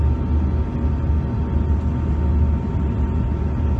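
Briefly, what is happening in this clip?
Steady cabin noise inside a Bombardier CRJ-200 regional jet descending toward landing: a loud, even low rumble of airflow and the two rear-mounted GE CF34 turbofans.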